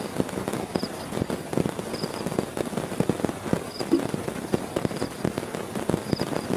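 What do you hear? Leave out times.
Heavy rain pattering on a tent's fabric, a dense, steady crackle of countless drops, with irregular high-pitched chirps over it.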